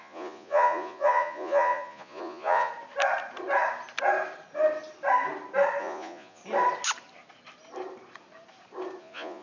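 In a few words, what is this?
dog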